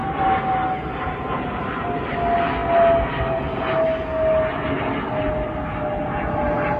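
Airplane engine drone, one steady tone that slides slowly down in pitch as the aircraft passes, over a low rumble.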